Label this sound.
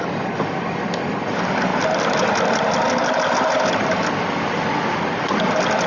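sewing machine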